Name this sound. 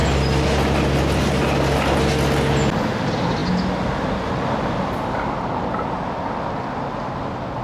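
vehicle engine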